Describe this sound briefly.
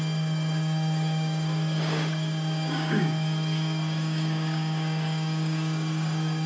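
Desktop CNC PCB milling machine running a cut, its spindle motor giving a steady, even hum as the cutter works slowly through the stock.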